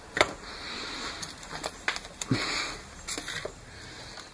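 Scotch packaging tape being pulled and handled: scattered light taps and crackling rustles, with short hissing tears of tape about a second in and again near three seconds.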